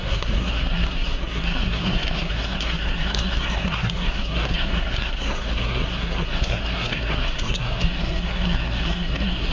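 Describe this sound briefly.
John Deere tractor's diesel engine running steadily under load while pulling a four-furrow reversible plough through the soil.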